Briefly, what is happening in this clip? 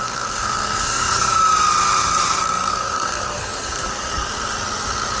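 Electric motor spinning a fine wire carding wheel, running with a steady whine whose pitch dips several times as the rust-blued rifle barrel is pressed against the wheel, with the wires scratching over the metal. This is the carding stage of rust bluing, brushing off the loose oxide after steaming has turned the rust layer to black magnetite.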